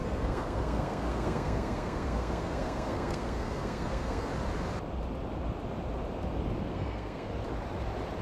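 Small waves breaking and washing up the sand in a steady rush, with wind rumbling on the microphone. The high hiss of the wash turns duller suddenly about halfway through.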